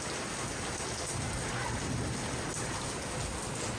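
Steady rain falling on a tiled courtyard and a parked car, with a few sharper single drops standing out.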